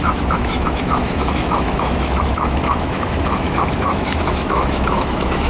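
French bulldog panting in quick, even breaths, about three a second, while walking uphill on a leash.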